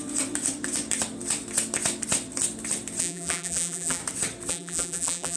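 A deck of tarot cards being shuffled by hand: a fast, uneven run of short card snaps and slaps, about five or six a second, without a break.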